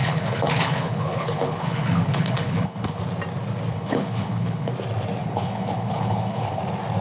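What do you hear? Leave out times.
Aluminium cooking pots clanking as one pot is set upside down over another as a lid, with a few sharp metal knocks over a steady low hum.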